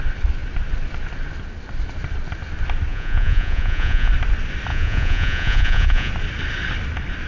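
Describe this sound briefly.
Mountain bike riding down a leaf-covered forest singletrack.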